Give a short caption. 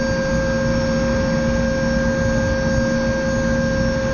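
Datron M8Cube high-speed spindle running at 32,000 RPM, profiling an aluminium part with a small end mill: a steady high whine over a steady cutting hiss.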